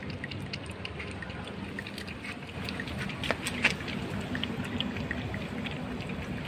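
A cat lapping liquid milk from a saucer: a quick, irregular run of small wet clicks and slurps over a low steady hum, with one louder click near the end.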